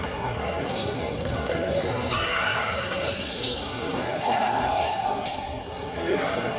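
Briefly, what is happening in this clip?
A basketball being dribbled and bounced on a hardwood gym floor during live play, echoing in a large gym, with players' voices calling out indistinctly through the action.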